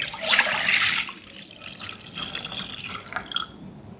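Milk poured from a white ceramic jug into a copper saucepan. The pour is strongest in the first second, then thins to a fainter trickle that fades out near the end.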